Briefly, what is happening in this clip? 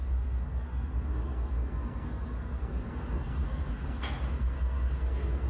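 Covered hopper cars of a freight train rolling slowly along the track, a steady low rumble. A few sharp metallic clanks or squeaks stand out now and then.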